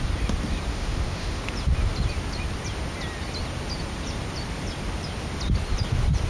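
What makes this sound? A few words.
bird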